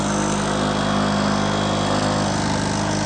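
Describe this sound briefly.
Walk-behind gas lawn mower engine running steadily while being pushed over leaf-covered grass.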